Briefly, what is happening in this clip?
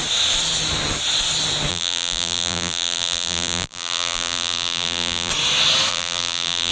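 Handheld angle grinder with an abrasive disc grinding the steel of an old file into a blade: a steady high hiss over the motor's whine.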